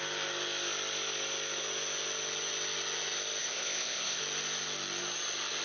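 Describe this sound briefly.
DeWalt DCS335 cordless barrel-grip jigsaw running steadily as its blade cuts through a wooden board.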